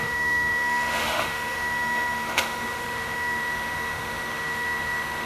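Brother MFC-J4535DW all-in-one printer's scanner mechanism running at the start of a scan job: a steady motor whine of several tones, with a sharp click a little under two and a half seconds in and another near the end.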